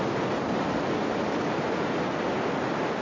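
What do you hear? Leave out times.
Sea surf breaking and washing up a beach: a steady rushing of waves with no pause.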